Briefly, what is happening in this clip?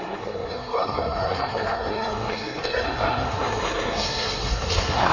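A basketball bouncing on a hardwood court in a large, echoing gym.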